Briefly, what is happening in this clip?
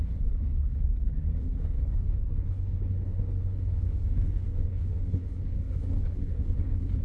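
Motor vehicle engine running with heavy, steady low road rumble.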